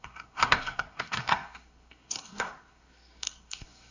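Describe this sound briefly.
Clecos being set with cleco pliers to hold an aluminium doubler onto an aluminium spar: small metallic clicks and taps coming in short clusters.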